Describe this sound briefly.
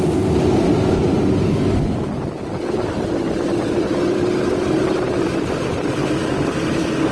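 Knocks and clatter as a wheeled trash cart is emptied into the hopper of a Freightliner M2 rear-loader garbage truck.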